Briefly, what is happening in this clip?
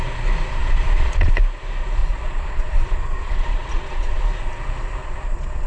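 Bicycle riding along a paved trail: a steady rumble of wind and tyre noise on a GoPro's microphone.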